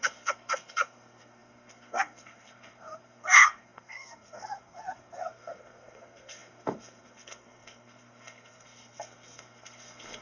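Four-week-old Newfoundland puppies whining and yipping, with one loud yelp about three and a half seconds in and a few wavering whimpers after it, among small scuffling clicks.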